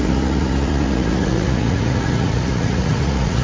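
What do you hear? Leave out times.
Cessna 170B's six-cylinder Continental engine and propeller heard from inside the cockpit during a landing.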